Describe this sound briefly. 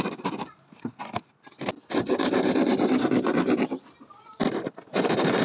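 Handsaw cutting through a thin MDF board.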